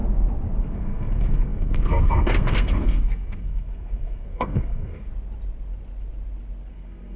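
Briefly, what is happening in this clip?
Vehicle collision: a steady low rumble of a moving vehicle.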